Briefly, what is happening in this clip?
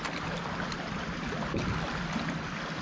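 Water lapping gently against a bass boat's hull over a faint steady low hum.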